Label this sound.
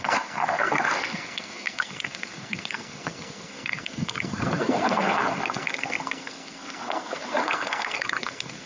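canoe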